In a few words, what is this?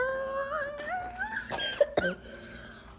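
child voice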